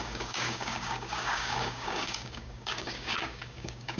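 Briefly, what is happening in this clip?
Corrugated cardboard book mailer being opened by hand: irregular scrapes, rustles and clicks as the card flaps are folded back and a paperback book is slid out.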